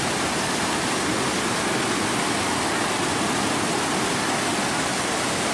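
Waterfall and cascades of water rushing over rocks into a pool: a loud, steady rush.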